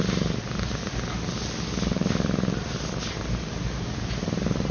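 Kittens purring faintly while being stroked: a steady low rumble that swells with each breath, about every two and a half seconds.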